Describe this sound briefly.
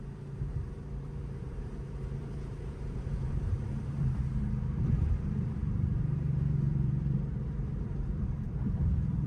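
The 5.0-litre V8 engine and exhaust of a 2023 Ford Mustang Mach 1, heard from inside the cabin while driving.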